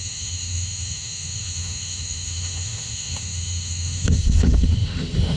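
Steady chirring of crickets and other insects, over a low rumble. About three and a half seconds in come a few loud thumps and handling knocks.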